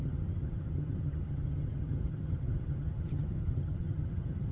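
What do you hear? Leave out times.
Low rumble of a car's tyres and engine heard from inside the moving car.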